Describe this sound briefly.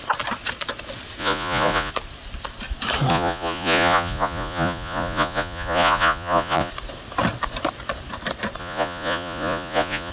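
Irregular light clicks, taps and rustles as a chukar partridge moves about in a small wire cage trap and is taken in hand.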